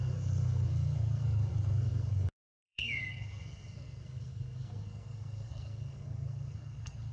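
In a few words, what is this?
engine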